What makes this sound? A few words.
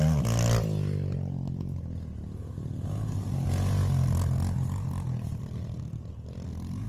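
dirt bike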